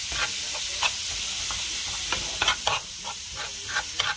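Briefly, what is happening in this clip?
Raw ground beef sizzling in a hot frying pan as a metal spoon breaks it apart, with irregular scrapes and taps of the spoon against the pan over a steady hiss.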